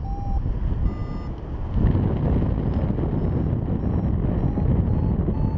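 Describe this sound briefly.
Paragliding variometer beeping in a climb.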